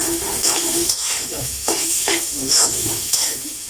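Metal spatula scraping and stirring sliced bitter gourd in a metal karahi, with a short scrape about every half second over a faint sizzle of frying. The bitter gourd fry is nearly done.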